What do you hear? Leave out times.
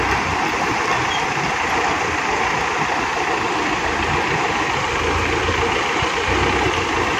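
A distant SUV engine running low as the vehicle creeps over the rocks, with a couple of deeper swells from the engine, under a steady rushing hiss.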